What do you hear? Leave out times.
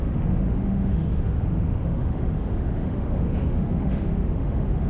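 Steady city street noise of traffic and passers-by, heard from the top deck of a double-decker tram standing still at a red signal, with faint voices in the mix.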